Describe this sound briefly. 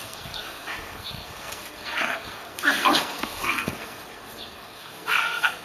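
A wooden baseball bat striking.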